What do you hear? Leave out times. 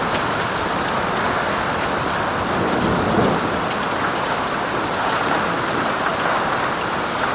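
Heavy rain pouring steadily, a dense even hiss.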